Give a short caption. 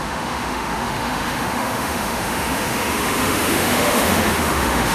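Street traffic.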